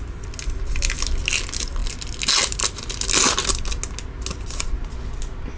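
A foil trading-card pack (2015 Bowman Draft) crinkling in the hands and being torn open, with two main rips a little under a second apart near the middle.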